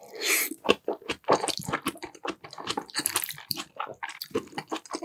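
Close-miked chewing of a mouthful of gan-jjajang, black-bean-sauce noodles with pork and onion: wet, with many small smacking clicks.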